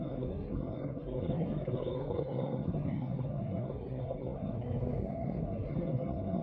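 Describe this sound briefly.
AgustaWestland AW101 helicopter hovering with a load slung below on a wire: a steady rotor and turbine drone that swells and eases slightly, with a thin high whine held over it.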